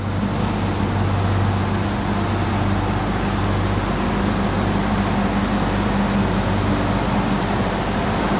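Small harbor tug's diesel engine running steadily with a low hum, with water rushing along its hull.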